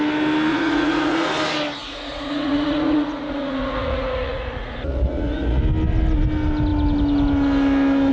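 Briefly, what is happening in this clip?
Suzuki GSX-S750 motorcycle's inline-four engine running hard through a series of bends.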